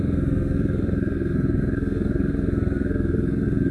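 Fishing boat's engine running steadily under way, heard from on board.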